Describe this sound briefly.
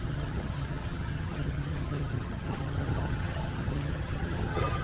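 Steady low rumble of city road traffic.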